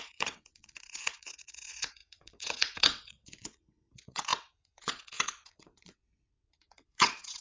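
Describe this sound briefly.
Adhesive pull pouch being peeled away to free a smartphone's lithium polymer battery: scattered crackles and clicks.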